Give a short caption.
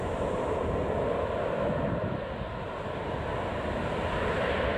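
Boeing 737-800 jet engines (CFM56) running during the landing roll-out.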